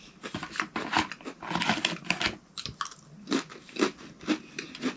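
Close-up chewing and crunching of a chocolate fudge-covered graham cracker cookie, with repeated crisp crunches coming about twice a second in the later part.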